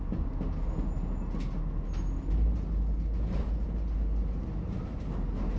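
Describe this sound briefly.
Inside an ADL Enviro400H MMC hybrid double-decker bus on the move: a steady low drivetrain rumble with scattered rattles from the cabin.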